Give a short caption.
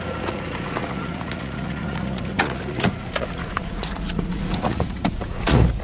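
1996 Mercury Mystique idling smoothly, a purr, while a car door is handled: a few clicks and knocks.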